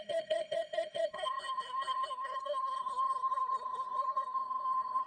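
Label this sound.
weather radio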